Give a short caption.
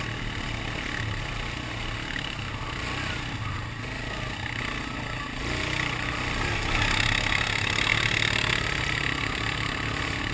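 Suzuki ATV engine idling low and steady at a stop.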